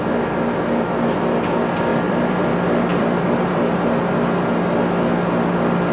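A steady low mechanical hum that runs without a break.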